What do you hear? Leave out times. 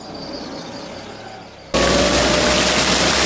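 Film soundtrack of heavy rain: a faint fading hiss.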